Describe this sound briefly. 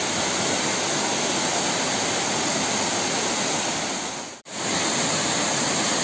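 Steady rushing of a swollen, fast-flowing river in flood.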